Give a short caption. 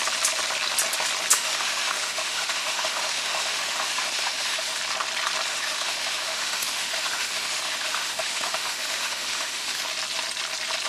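Chicken deep-frying in hot oil in a wok: steady sizzling and bubbling with scattered pops.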